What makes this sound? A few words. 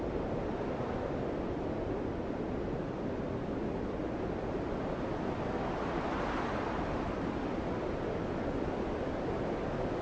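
storm sea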